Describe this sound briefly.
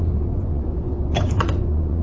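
Small clicks and knocks of hand tools and wood being handled and clamped.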